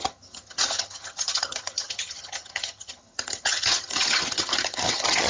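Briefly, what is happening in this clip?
A foil booster pack of Pokémon trading cards being crinkled and torn open by hand.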